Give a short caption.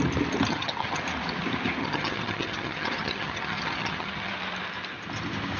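OO gauge model trains running on the layout track: a steady motor hum with rapid small clicks of the wheels on the rails.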